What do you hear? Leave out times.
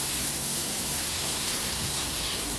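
Automatic rollover car wash spraying water jets over a car: a steady, even hiss of spray.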